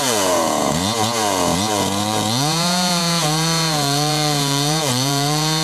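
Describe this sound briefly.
New West 628 two-stroke chainsaw cutting into the base of a standing sengon trunk, its engine note dipping and climbing again and again as the chain bites and the saw is worked in the cut.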